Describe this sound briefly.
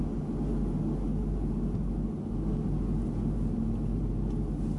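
Steady low rumble and hum of a Boeing 737-500 as heard inside the passenger cabin from a seat over the wing, with the aircraft standing still on the apron.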